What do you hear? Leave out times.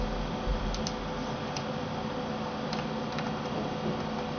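A few scattered clicks of computer keys and mouse buttons over a steady low hum.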